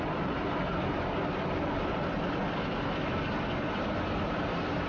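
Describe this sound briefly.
Several helicopters flying past overhead: a loud, steady drone of turbine engines and rotors.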